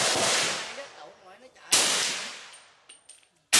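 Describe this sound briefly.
M1 carbine firing semi-automatically: about a dozen shots, each with a ringing echo.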